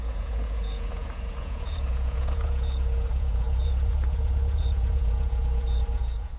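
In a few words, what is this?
car engine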